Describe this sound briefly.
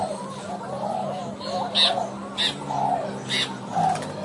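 Feral pigeons cooing: a run of low, wavering coos one after another.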